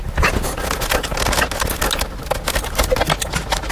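Plastic wiring-harness connectors clicking and knocking as they are unplugged from the back of a factory car stereo head unit, an irregular run of small clicks.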